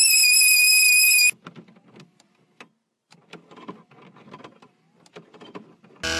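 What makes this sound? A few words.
heater fan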